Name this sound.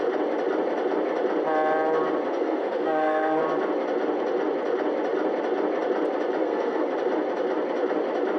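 model train locomotive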